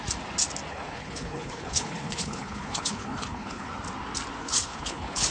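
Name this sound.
footsteps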